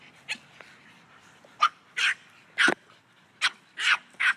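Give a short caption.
Puppies yapping.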